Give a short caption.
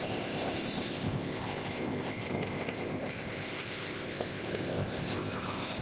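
Yamaha motorcycle engine running steadily at a light cruise, about 40 km/h, heard from the rider's seat, with road and wind noise mixed in.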